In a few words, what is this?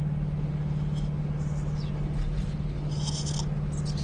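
snoring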